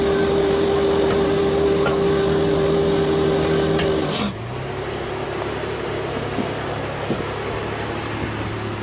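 Off-road vehicle engine running steadily with a strong steady whine. About halfway through it changes abruptly to a quieter, lower steady engine hum.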